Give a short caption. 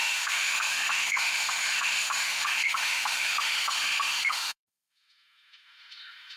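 A chorus of rapid, repeated animal calls over a steady high trill.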